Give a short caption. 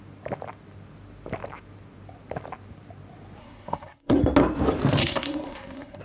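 A man gulping down a glass of beer.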